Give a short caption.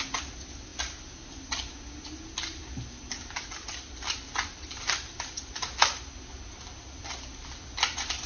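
Plastic Rubik's cubes being turned fast by hand: faint, irregular clicking of the layers snapping round, sometimes in quick runs of several turns.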